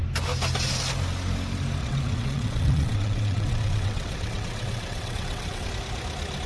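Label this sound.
car engine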